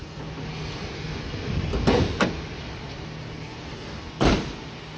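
Clicks and knocks as the Chevrolet Express van's hood release is worked from the driver's footwell, then a single loud thump about four and a half seconds in.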